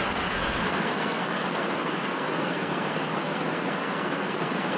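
River rapids rushing around a kayak, heard from a camera just above the waterline; loudest in the first second as a wave washes over the camera, then a steady rush of moving water.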